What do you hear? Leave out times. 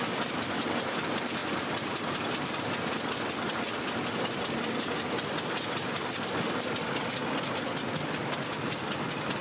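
Hart-Parr 28-50 tractor's four-cylinder engine running steadily at idle, heard close up from the operator's platform.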